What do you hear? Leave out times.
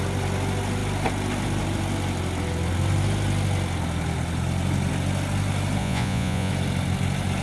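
The automobile engine of a homemade mini loader, running on LPG, under load as the machine drives and works its bucket. It runs steadily, with the revs rising and falling a few times.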